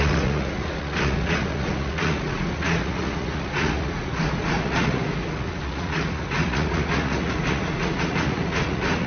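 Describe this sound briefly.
Massey Ferguson 385 4x4 tractor's diesel engine running steadily.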